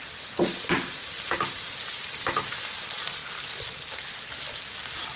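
Crumbled sausage sizzling steadily as it browns in a skillet, with a spatula stirring it and knocking and scraping against the pan a few times in the first three seconds, the loudest knock about a second in.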